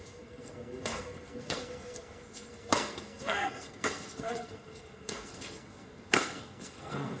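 Badminton rackets hitting a shuttlecock in a doubles rally: a series of sharp strikes about a second apart, the loudest about two and a half and six seconds in. Men's voices call out between the shots.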